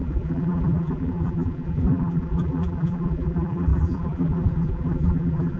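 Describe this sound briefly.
Steady low rumble of a Boeing 737 airliner in flight, its jet engine and airflow noise heard from inside the passenger cabin on approach.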